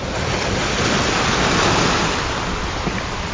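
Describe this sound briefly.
Ocean surf: a continuous rushing wash over a steady low rumble.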